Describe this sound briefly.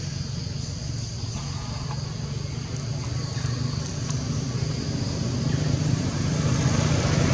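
A motor vehicle passing by.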